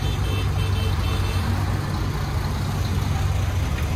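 Heavy diesel engine running steadily, a deep even drone with no change in speed.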